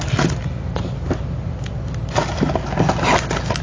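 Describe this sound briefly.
Cardboard toy box and its packaging being handled and opened by hand: scattered taps, clicks and scrapes.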